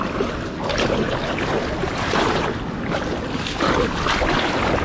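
Steady rushing noise of wind and water aboard a small boat on open water, with a rumbling low end from wind on the microphone and a few short, sharper splash-like sounds.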